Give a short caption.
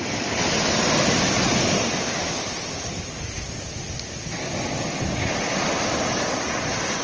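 Ocean surf breaking and washing up a sandy beach, the rush of water swelling and fading as each wave comes in and draws back.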